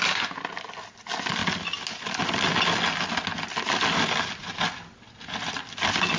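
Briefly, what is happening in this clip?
A metal spoon scraping and tapping yogurt out of a plastic tub into a glass blender jar, with several sharp ringing clinks.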